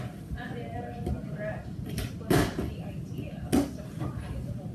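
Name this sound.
water bottle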